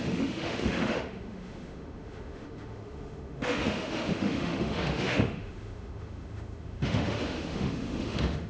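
A drawing stick scraping across a painted wall in large circular sweeps: three scratchy strokes of about two seconds each, with short pauses between them.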